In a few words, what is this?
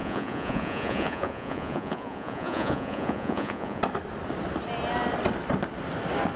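fireworks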